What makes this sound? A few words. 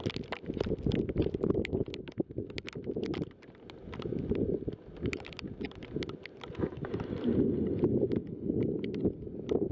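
wind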